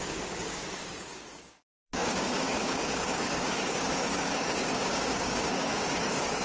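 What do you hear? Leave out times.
Mountain stream rushing over rocks, a steady water rush.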